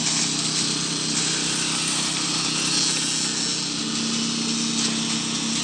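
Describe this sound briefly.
Steady drone of an engine driving the concrete-pouring machinery during a slab pour, with a shifting hiss over it that swells now and then.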